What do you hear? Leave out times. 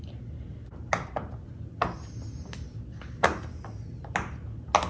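Pop-it push-pop bubble fidget toy being pressed, its bubbles popping one after another.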